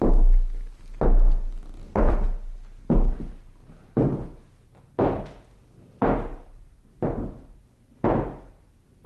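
Footsteps clacking on a wooden floor, heard from a distance: ten slow, even steps about a second apart, each with a short echoing tail, growing fainter after the first two or three.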